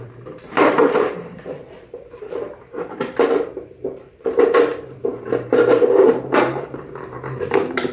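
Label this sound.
plastic helmet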